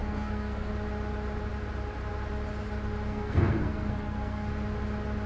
Soundscapes > Other
250810 202810 PH Ferry boat docking and unloading
Ferryboat docking and unloading. I made this recording from the deck of a ferryboat docking in the harbour of Calapan city (Oriental Mindoro, Philippines). First, one can hear some cars starting while the ship gets ready for docking. Then, several machineries will be activated (anchor, doors opening, and more), and the vehicles will start to exit. Recorded in August 2025 with a Zoom H5studio (built-in XY microphones). Fade in/out applied in Audacity.
machinery, noise, bang, atmosphere, ferry, ship, ferryboat, field-recording, unloading, loud, trucks, unload, port, vehicles, engine, cars, Calapan-city, Philippines, heavy, noisy, motorcycles, machine, docking, boom, dock, harbour, boat, pier, voices